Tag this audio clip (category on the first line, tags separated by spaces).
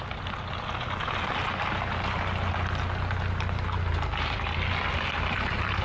Sound effects > Vehicles
car combustionengine driving